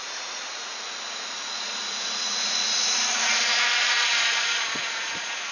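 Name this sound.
multirotor drone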